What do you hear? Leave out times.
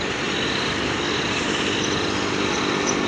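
A horn sounds two long blasts.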